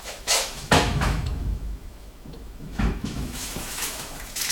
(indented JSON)
{
  "title": "Poznan, Mateckiego street, kitchen - wall drilling & sandwich making duet",
  "date": "2014-03-29 16:31:00",
  "description": "recording in the kitchen. neighbors doing renovations, drilling holes, hammering and chiseling on the other side of a wall. groceries unpacking and making a sandwich sounds on our side.",
  "latitude": "52.46",
  "longitude": "16.90",
  "altitude": "97",
  "timezone": "Europe/Warsaw"
}